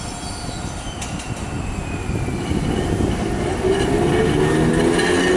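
Chikuhō Electric Railroad 3000 series tram pulling away and accelerating past, getting louder as it nears. From about three and a half seconds in, the whine of its nose-suspended traction motors and gears rises in pitch.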